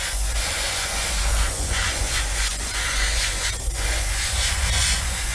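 Airbrush spraying with a steady hiss of air, with a short break about three and a half seconds in. It is sealing weathering powder onto the inside of a model wagon's frame and its axles.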